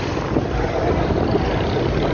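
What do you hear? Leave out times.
Street traffic: motorbike and car engines running over road noise.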